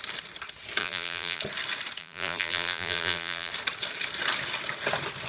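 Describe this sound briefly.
Plastic lolly wrappers and a plastic bag crinkling and rustling as packets of sweets are handled and put back into the bag. The crinkling is irregular and continuous.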